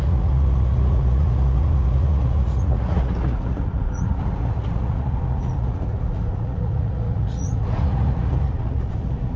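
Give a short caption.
Semi truck's engine running steadily, heard from inside the cab.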